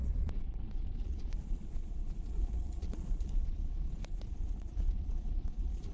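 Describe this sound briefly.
Car driving over a snow-drifted road, heard from inside the cabin: a steady low rumble of engine and tyres on snow.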